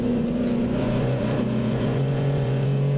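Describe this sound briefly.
A 1972 Porsche 914 race car's 2270cc flat-four engine running hard on track, heard from inside the cockpit.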